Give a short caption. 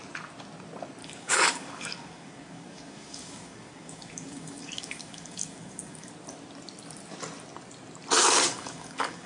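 A person slurping spicy ramen noodles at close range.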